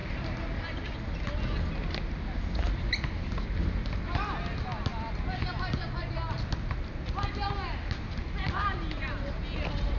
Denglin Rd., Wugu Dist., New Taipei City - Basketball court
Basketball court, Traffic Sound
Sony PCM D50+ Soundman OKM II
3 July 2012, 18:00